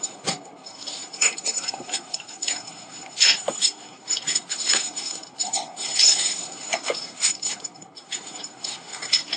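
Artificial autumn leaves, fabric and floral stems rustling and crinkling as they are rummaged through and lifted out of a plastic storage bin, with irregular light clicks and taps. The loudest are about three and a half, four and a half and six seconds in.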